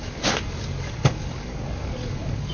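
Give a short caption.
Rubber inner tube being handled and pressed on a wooden board.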